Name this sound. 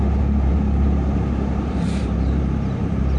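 engine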